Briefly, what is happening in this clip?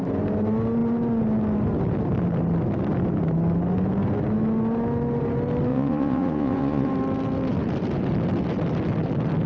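Snowmobile engine running at speed, its pitch climbing and dropping several times with the throttle, over a steady rushing noise.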